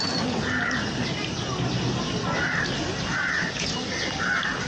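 Crows cawing in the background, a series of faint caws about a second apart.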